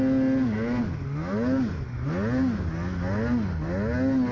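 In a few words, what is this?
snowmobile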